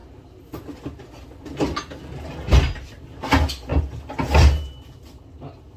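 Household handling noises: a string of knocks and clatters as things are picked up, moved and set down, with two heavier thumps about two and a half and four and a half seconds in.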